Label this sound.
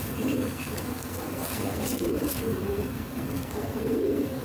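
dove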